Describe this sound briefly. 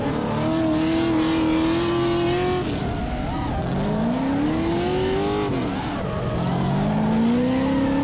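Drift car's engine revving hard in repeated climbs to high revs, each held near the top before dropping.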